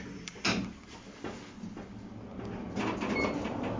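Otis traction elevator cab setting off: a single knock about half a second in, then the steady hum of the car running as it picks up speed, with a brief thin high tone a little after three seconds.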